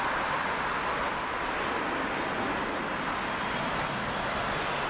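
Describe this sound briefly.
Airbus A350-1000 with Rolls-Royce Trent XWB engines on landing approach, a steady jet roar as it passes overhead and touches down. A steady high-pitched tone runs under it.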